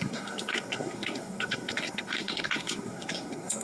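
Typing on a computer keyboard: a run of quick, irregular keystrokes, faint.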